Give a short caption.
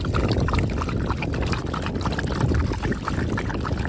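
Several dogs lapping milk from a plastic tub while milk is poured into it from a plastic pouch, with many short wet ticks from the lapping. Wind rumbles on the microphone throughout and is the loudest sound.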